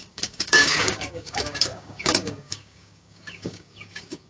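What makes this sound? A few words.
wok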